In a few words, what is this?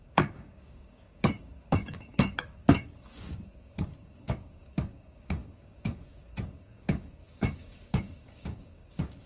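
mortar and pestle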